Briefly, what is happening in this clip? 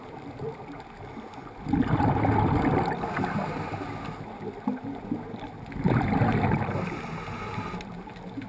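Scuba regulator breathing heard underwater through a GoPro housing.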